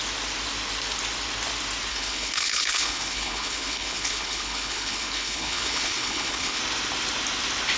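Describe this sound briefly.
A small trickle of water running over mossy rocks, a steady soft hiss.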